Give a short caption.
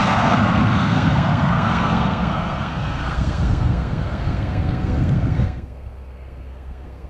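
Cessna Citation Sovereign's twin turbofan engines at high power.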